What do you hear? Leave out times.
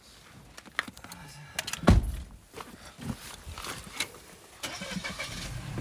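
Heavy thumps of car doors being shut.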